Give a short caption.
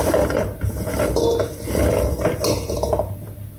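Fresh green olives rattling and rolling against a stainless steel bowl as gloved hands sort through them.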